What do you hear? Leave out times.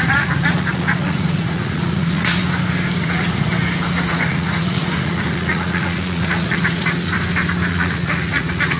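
Domestic ducks quacking in quick runs of calls, over a steady low machine hum.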